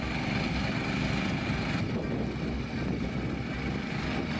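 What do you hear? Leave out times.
A power tiller's engine running while it churns a flooded field.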